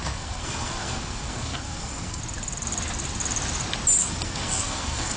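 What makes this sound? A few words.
bird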